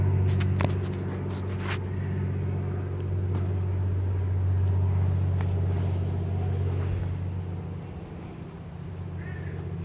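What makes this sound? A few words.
motor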